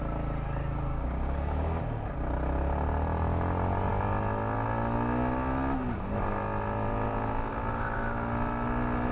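Motorcycle engine pulling away from a stop, its pitch rising steadily as it accelerates. About six seconds in it drops sharply at a gear change, then runs steady at cruising speed, with wind rush on the microphone.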